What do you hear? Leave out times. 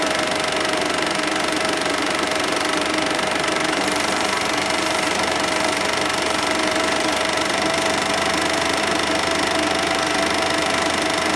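Cine film projector running: the steady whir and clatter of its motor and film transport.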